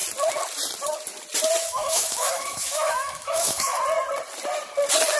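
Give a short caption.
A pack of hunting hounds baying in many overlapping voices as they run a scent trail.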